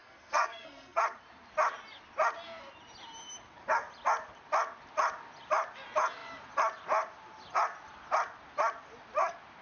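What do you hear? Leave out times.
A dog barking steadily at a helper hidden in a protection blind: the hold-and-bark exercise of a working-dog trial.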